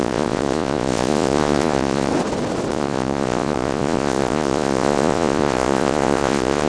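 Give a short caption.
Steady rumbling noise of a moving passenger ferry, its engine and the water rushing past the hull mixed with wind buffeting the microphone.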